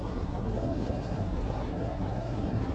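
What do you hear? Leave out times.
Steady low rumble of road and wind noise from a car driving at city speed.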